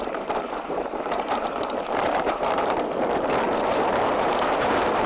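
Wind buffeting the microphone of a camera on a moving mountain bike, mixed with rattling and small knocks from the rough trail. It gets louder about two seconds in.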